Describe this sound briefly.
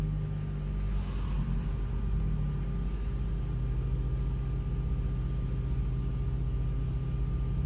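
Car engine and road rumble heard from inside the cabin while driving.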